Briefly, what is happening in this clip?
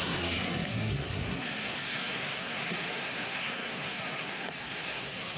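Rainwater rushing steadily through a clogged street curb-inlet grate as it is cleared.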